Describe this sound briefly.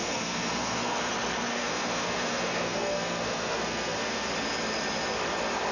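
Seaplane's engines running steadily, heard inside the cabin while the plane taxis on the water before takeoff, with a high whine that slowly wavers in pitch.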